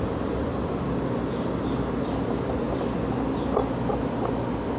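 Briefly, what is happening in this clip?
Metro-North M8 electric multiple-unit train starting to pull slowly out of the station, its motors and onboard equipment giving a steady hum.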